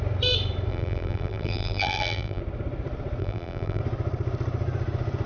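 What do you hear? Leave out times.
Suzuki Gixxer's single-cylinder engine through its stock exhaust, running at low road speed. Its note rises and falls gently with small throttle changes.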